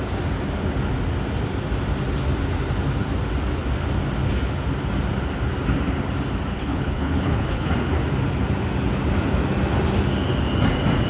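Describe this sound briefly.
New York City subway G train pulling into an elevated station: a steady rumble of wheels on rail.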